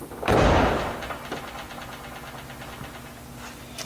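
A classic car's driver door swung shut and latching with one solid clunk about half a second in, dying away over about a second. The latch and striker have just been adjusted so the door shuts fully with little effort.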